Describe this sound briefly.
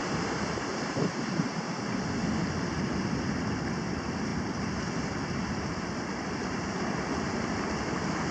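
Ocean surf breaking and washing up the beach.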